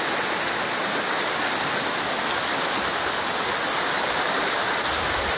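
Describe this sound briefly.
A flooded creek's fast, muddy high water rushing past in a steady rush.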